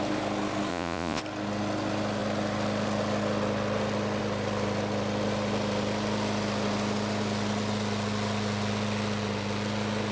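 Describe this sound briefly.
Snapper Hi-Vac walk-behind lawn mower's Briggs & Stratton engine running steadily at an even speed.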